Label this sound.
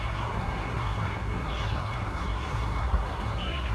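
bird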